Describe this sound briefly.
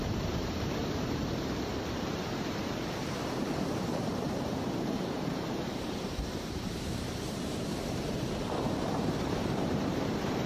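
Continuous deep roaring rumble, like heavy surf and wind, from the collapsing spray column and base surge of an underwater nuclear explosion. There are no distinct blasts.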